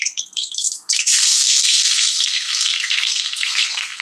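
Cumin seeds crackling lightly in hot oil in a kadhai. About a second in, coarsely crushed garlic goes in and the oil breaks into a sudden, dense, steady sizzle.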